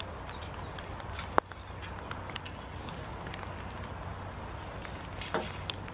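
Outdoor ambience of a goat pen: a steady low hiss with scattered clicks and knocks, the loudest a single sharp knock about one and a half seconds in, and a few short high chirps from small birds.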